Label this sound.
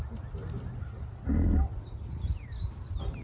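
bison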